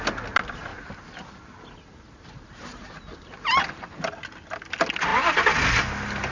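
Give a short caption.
An African wild dog gives a short rising contact call, the call of a dog separated from its pack trying to find the rest of the group.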